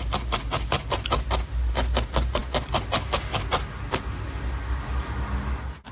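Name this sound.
felting needle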